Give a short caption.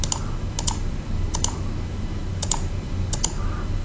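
Computer mouse clicking.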